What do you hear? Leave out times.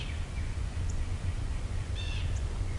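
Woodland birds.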